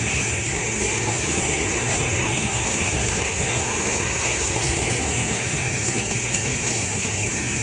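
Steady outdoor background noise: a low rumble under an even high hiss, with no single event standing out.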